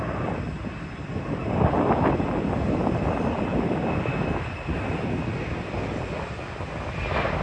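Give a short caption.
Boeing 737-900ER's two CFM56-7B turbofans at takeoff thrust during the takeoff roll and liftoff.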